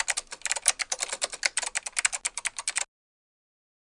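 Rapid typing on a computer keyboard, many quick keystrokes a second, stopping abruptly about three seconds in.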